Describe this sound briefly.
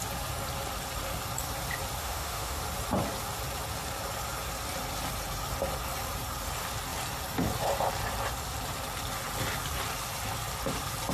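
Noodles, vegetables and duck breast frying in a hot pan with a steady sizzle, stirred with a wooden spatula that knocks and scrapes against the pan now and then.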